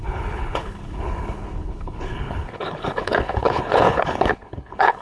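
Heavy breathing from a climber, then from about halfway in loud crackling and rustling of dry branches and leaves as he pushes down through brush, with several sharp cracks.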